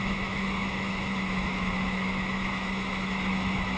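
Jetski engine running at a steady pitch while towing at speed, with the rush of water churning in its wake.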